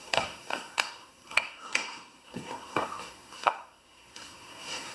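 A run of sharp metallic clanks and knocks, about seven in four seconds at an uneven pace, as a small steel tractor wheel rim is worked against a concrete floor to force the tire bead over the rim.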